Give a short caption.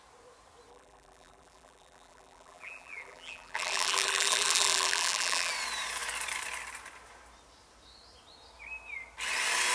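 Birds chirp briefly.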